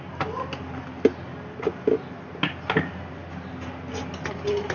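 Scattered light clicks and taps of kitchen utensils being handled while cooking, irregular and coming more often in the last second or so.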